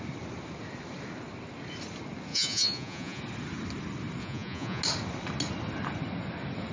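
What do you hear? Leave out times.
A knife striking thin bamboo strips against a floor.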